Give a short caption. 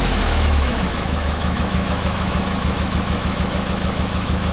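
Peugeot 206 engine that has just started warm, running through its current exhaust, which is pretty quiet.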